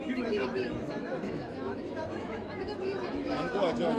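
Several people talking over one another at once: indistinct crowd chatter, with no single voice standing out.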